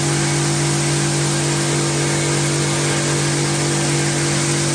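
Self-service car wash machine's high-pressure water pump running steadily with its spray gun open, a constant low hum under a hiss of water spray.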